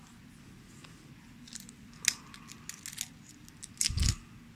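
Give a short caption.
Light clicks and taps of small hard objects being handled, in three clusters, the last with a soft thump.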